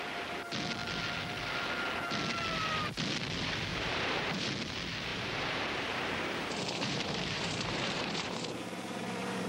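Bombing sounds: a slowly falling whistle for about three seconds that ends in a sharp bang, then a dense rumble of explosions. From about eight and a half seconds in comes the steady drone of aircraft engines.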